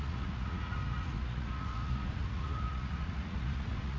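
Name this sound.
reversing alarm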